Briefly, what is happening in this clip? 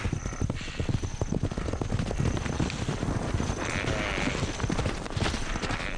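A wildebeest herd stampeding, many hooves drumming fast on the ground as a lioness chases them.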